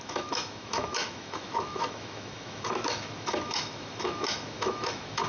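Touch-tone keypad of a Snoopy and Woodstock novelty telephone being dialed: about eight key presses, each a click down and a click up with a brief touch-tone beep between them.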